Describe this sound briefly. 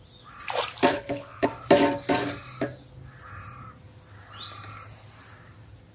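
Outdoor birds calling.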